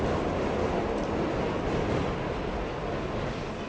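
A train running: a steady, loud noise from the wheels and carriage, easing off slightly near the end.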